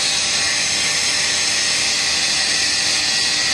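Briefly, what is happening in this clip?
Heavy machinery running steadily: the A-Ward MiTilt container tilter's hydraulics at work.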